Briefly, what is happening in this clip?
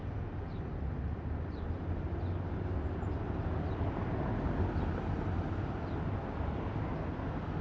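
Steady city street traffic: engines and tyres of passing cars and buses blending into a continuous rumble, with single vehicles rising and falling in pitch.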